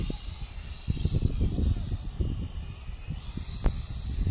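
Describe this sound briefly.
Syma X5SC toy quadcopter's small motors and propellers whining, the high pitch wavering up and down with the throttle as it flies.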